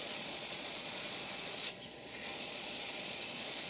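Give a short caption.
Hiss of air from a GSI Creos PS.770 gravity-feed airbrush spraying paint in passes close to the canvas.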